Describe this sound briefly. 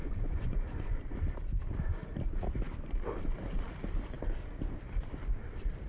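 Wind buffeting the microphone over the continuous rumble and rattle of a mountain bike riding a bumpy dirt singletrack, with many small irregular knocks from the trail.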